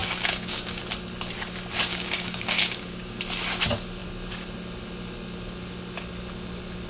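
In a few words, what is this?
plastic bag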